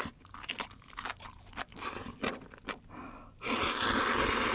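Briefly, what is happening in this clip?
Close-miked slurping of spicy ramen noodles and broth: several long loud slurps.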